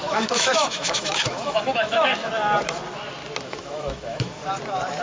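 Football players calling out across the pitch, with several sharp thuds of the ball being kicked, about one, two and a half and four seconds in.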